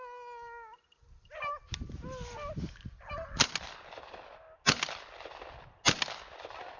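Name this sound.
hound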